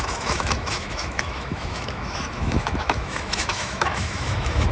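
Plastic push-in trim clips being handled and pressed into a car's front bumper and wheel-arch trim: a few small clicks and knocks over a low rumble of handling noise.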